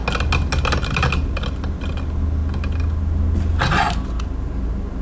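3D-printed plastic miniature siren (version 1) winding down after being run. Its rotor grinds in quick clicks that slow and fade over about two seconds. About three and a half seconds in there is a brief scuff as a hand reaches for it.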